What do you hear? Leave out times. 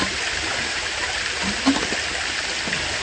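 Shallow creek water running steadily over rocks, with a few short gurgles as a plastic water bottle is held under the surface and fills.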